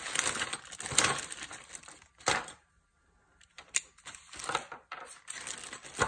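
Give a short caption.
Plastic zip-lock bag crinkling in irregular bursts as hands rummage in it for MC4 solar connectors, with a few small clicks as the plastic connectors and metal crimp pins are set down on a wooden table.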